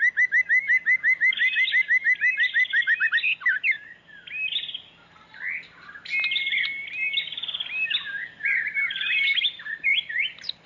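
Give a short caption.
Busy birdsong: several birds chirping and trilling without pause.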